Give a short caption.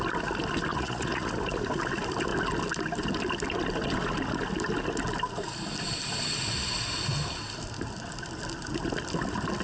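Scuba diver breathing through a regulator.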